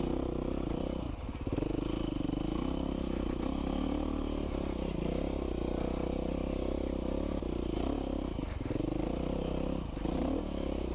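Dirt bike engine running under load, the throttle opening and easing off, with brief drops in engine sound a few times.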